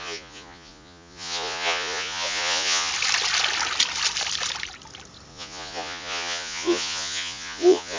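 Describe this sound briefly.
Water splashing and sloshing as a plastic mesh basket of mud is dipped and shaken in shallow water, washing the mud out through the holes.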